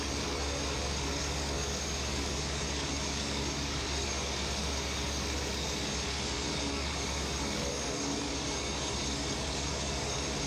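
Cessna 208 Caravan's PT6 turboprop engine and three-blade propeller running steadily at taxi power, heard up close from outside the aircraft: a loud, even rush with a deep drone underneath and a thin, steady high whine.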